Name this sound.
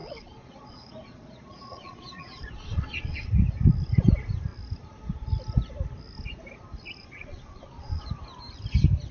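birds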